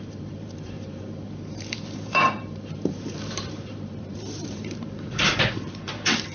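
Cupcake tins and kitchen utensils clinking and knocking on a counter: one sharp ringing clink about two seconds in, soft rustling, then a few lighter knocks near the end.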